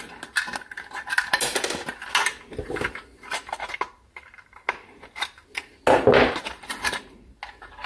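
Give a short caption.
Hard plastic and small metal parts clicking, tapping and clattering on a workbench as a screwdriver pushes the coil connectors out of a GM HEI distributor cap.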